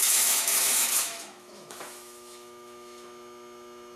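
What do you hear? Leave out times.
Electric welder humming steadily between four bursts of crackling arc as the exhaust pipe joints for the new catalytic converters are welded.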